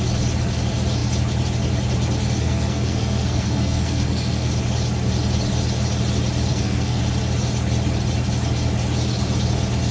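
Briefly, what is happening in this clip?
Steady low mechanical hum of reef aquarium pumps and circulation equipment, unchanging throughout, with a faint hiss above it.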